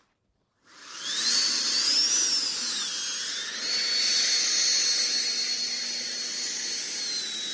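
Radio-controlled L-39 model jet's engine running with a high whine. It comes up about half a second in, rises and dips in pitch as the throttle moves, holds steady, then winds down and stops near the end.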